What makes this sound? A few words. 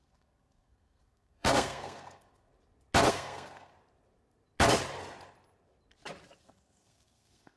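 gunshot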